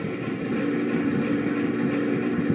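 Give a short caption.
Toy train running along its track with a steady rattling rumble.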